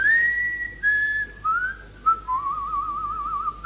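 A man whistling a short, casual tune: a few gliding, held notes, then a wavering trill in the middle, ending on a short rising note.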